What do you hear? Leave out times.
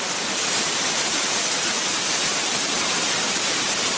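Dry ice blaster nozzle blasting compressed air and dry ice pellets, a loud, steady, unbroken hiss with a thin high whistle over it, as it strips dried ink off a printer part.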